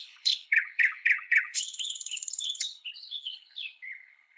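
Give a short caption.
Thrush nightingale (sprosser) singing.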